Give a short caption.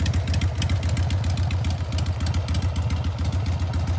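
2001 Harley-Davidson Sportster XLH883's air-cooled Evolution V-twin idling steadily through short staggered exhaust pipes.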